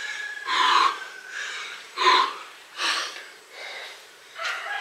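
A person breathing hard from heavy exertion, with short, forceful exhales about once a second.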